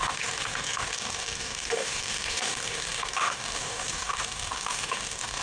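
Pre-cooked chicken wings frying in hot oil in a frying pan: a steady sizzle with scattered crackles and pops.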